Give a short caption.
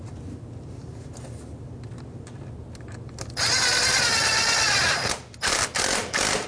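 Cordless drill with a socket extension driving a hose clamp's screw.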